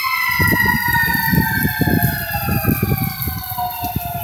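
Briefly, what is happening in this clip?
Several sirens wailing at once, their pitches rising and falling and crossing one another.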